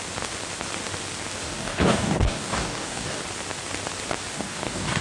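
Steady hiss from an old film soundtrack with faint scattered crackles, and a short louder noise about two seconds in followed closely by a sharp click.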